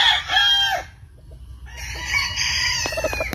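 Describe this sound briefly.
Gamefowl roosters crowing in turn: five long crows with short pauses between them.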